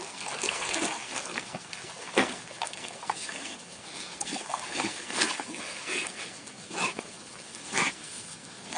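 Rottweiler swimming and paddling through shallow water, splashing irregularly, with a few sharper splashes.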